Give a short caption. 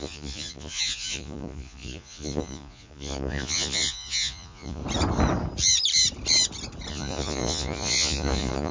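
Parrots squawking and screeching repeatedly, mixed with rustling and knocking as a wire cage is handled.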